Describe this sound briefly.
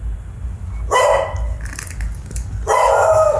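Adult beagle barking off-camera.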